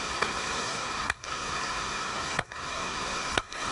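A hatchet splitting a hard piece of firewood on a wooden stump. The blade is set in the stick and both are knocked down onto the block: a faint tap, then three sharp knocks about a second apart, over a steady background hiss.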